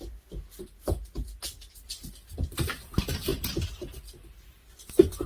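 A Labrador puppy's paws and claws pattering and scrabbling on a hard floor as she spins after her tail, in quick irregular taps. A single louder, sharper sound stands out near the end.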